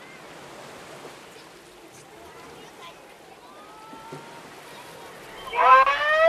Urb., Salobreña, Granada, Espagne - Plage de Salobrena - Espagne Le marchand de pâtisseries
Plage de Salobrena - Espagne
Le marchand de pâtisseries sur la plage.
ZOO F6